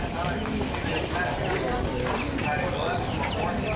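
Horse's hoofbeats, with people talking indistinctly in the background.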